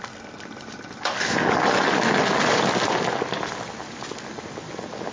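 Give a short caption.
Water boiling hard in a stainless steel pot.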